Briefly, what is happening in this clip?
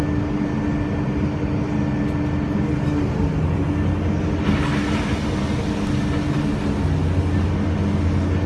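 Zoomlion crane's diesel engine running steadily at an unchanging speed.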